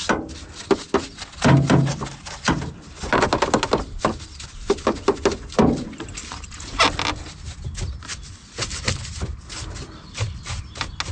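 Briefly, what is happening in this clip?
Irregular knocks, clicks and rubbing of objects being handled, in clusters, with a few louder knocks.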